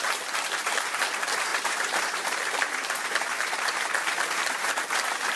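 A crowd of guests applauding: dense, steady clapping.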